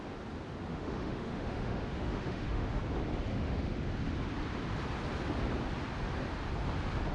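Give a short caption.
Rough surf washing and breaking, with wind buffeting the microphone: a continuous rushing noise with no distinct events.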